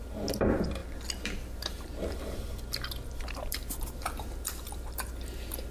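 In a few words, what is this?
chewing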